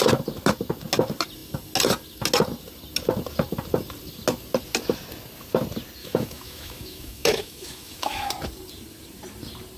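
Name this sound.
knocking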